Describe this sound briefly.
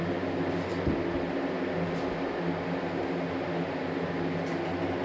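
A motor or machine running steadily: a low, even hum made of several tones over a broad hiss.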